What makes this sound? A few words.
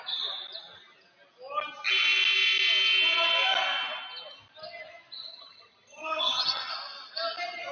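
scoreboard horn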